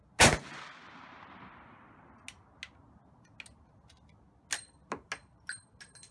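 A single shot from a single-shot breech-loading long gun, echoing and dying away over about two seconds. Then a string of sharp metallic clicks and ringing clinks as the hammer is worked and the breech is opened.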